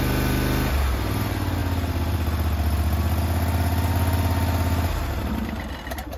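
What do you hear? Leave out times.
Briggs & Stratton Vanguard 23 HP V-twin engine in a John Deere 318 lawn tractor, freshly repowered, running on its first startup. Its speed changes several times with the throttle, with two brief louder surges.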